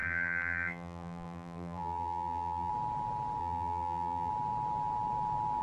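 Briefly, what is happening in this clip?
Emergency Alert System tones from an FM broadcast through a radio speaker: two short buzzy bursts of the SAME header data.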